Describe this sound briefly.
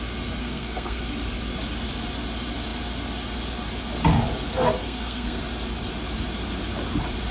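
Kitchen tap water running steadily into a sink.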